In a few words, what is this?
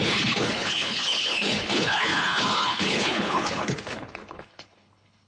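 gunfire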